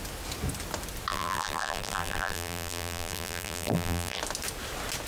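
Wood campfire crackling, with sharp irregular pops and ticks. A brief, denser scratchy noise comes about a second in, and a few louder pops come near the end.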